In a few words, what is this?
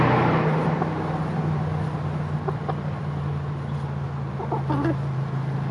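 vehicle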